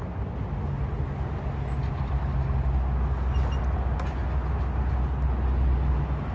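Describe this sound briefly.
Skateboard's urethane wheels rolling over a concrete bowl and ramps, a steady rumble.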